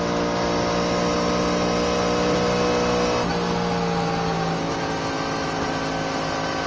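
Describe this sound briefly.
Yamaha MT-10's crossplane inline-four engine running at highway speed, with steady wind and road noise.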